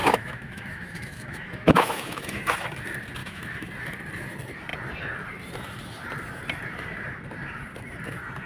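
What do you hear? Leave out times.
Dry sand-cement balls crumbled in a tub: sharp crunches and gritty crackling.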